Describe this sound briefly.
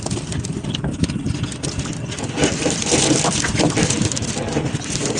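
Water pattering and dripping off a wet mesh fishing net as it is lifted and shaken by hand, with many small scattered crackles and rustles.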